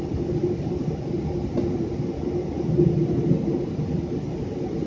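Steady low rumble inside the cabin of a Boeing 777 taxiing, its engines running at low thrust with a constant hum over the rolling noise of the wheels on the taxiway.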